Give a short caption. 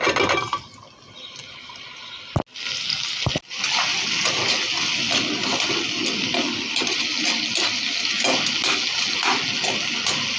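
Spice-coated pieces frying in hot oil in a pan.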